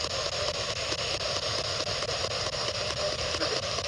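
Ghost box (spirit box) radio sweeping through stations: a steady static hiss broken by rapid, evenly spaced clicks as it scans.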